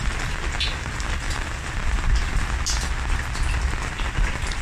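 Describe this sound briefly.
Steady rain falling, with scattered sharp hits of single drops over a low rumble.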